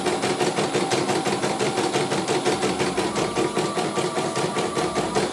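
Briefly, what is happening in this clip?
CNY E900 computerized embroidery machine stitching out a design: a steady, rapid, even needle rhythm over the hum of its motor.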